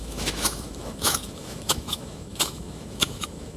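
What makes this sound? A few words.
hand work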